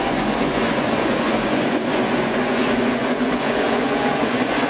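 A full field of NASCAR stock cars running past at speed in a tight pack. Their V8 engines blend into one loud, steady noise.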